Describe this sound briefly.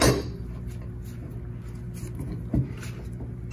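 Metal clinks, clicks and knocks from a heavy-duty swivel caster being handled as a wheel lock is fitted to it, in scattered single taps and several bursts of quick ticks, over a low steady hum.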